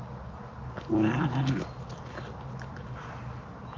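A Finnish Spitz makes one short, low vocal sound, starting about a second in and lasting under a second. Otherwise only faint outdoor background.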